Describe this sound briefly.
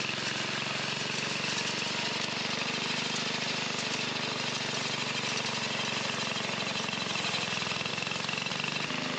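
Small petrol engine of a walk-behind engine weed cutter running steadily under load, its cutter chopping through tall grass and weeds as it is pushed along.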